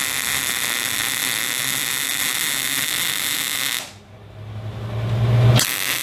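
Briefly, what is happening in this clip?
MIG welder arc crackling and hissing as a 1/4-inch steel plate plug is welded into a hole in an axle truss.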